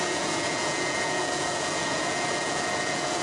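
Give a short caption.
Airbus A320-232's IAE V2500 jet engines running at low taxi thrust, a steady rushing noise with a high whine over it.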